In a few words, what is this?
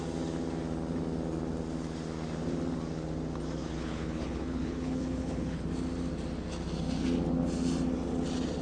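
motor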